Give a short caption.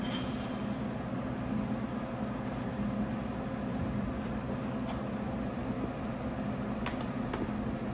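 Steady low hum of running workshop machinery.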